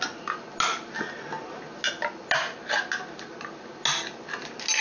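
Ring-pull lids being pulled open on metal cans: a run of metallic clicks, clinks and short scrapes, with three sharper knocks about a second and a half apart.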